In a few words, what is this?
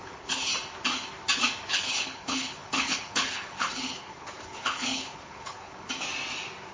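spatula on wok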